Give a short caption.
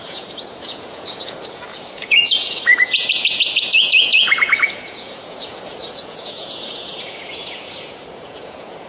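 Songbirds singing: several separate phrases of high trills and chirps.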